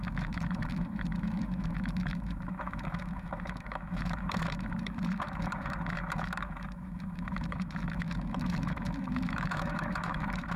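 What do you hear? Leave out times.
Riding noise of a bike on a dirt forest trail, picked up by a camera mounted on it: a constant rumble and rattle with many small knocks from bumps in the trail.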